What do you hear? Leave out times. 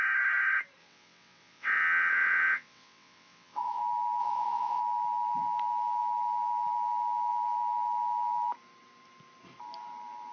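Emergency Alert System broadcast from a laptop speaker.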